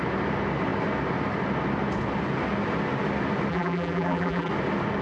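Steady hum and hiss of a JR West 223 series 1000 electric train standing at a platform, its traction motors idle while it waits to depart.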